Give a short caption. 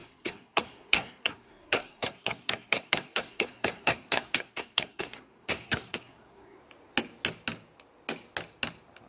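Claw hammer tapping lightly on a plastic pet-door frame, driving it into a screen door's mesh.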